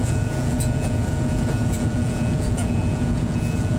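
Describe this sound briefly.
Excavator diesel engine running steadily while the machine tracks slowly forward, with a few sharp clicks scattered through it.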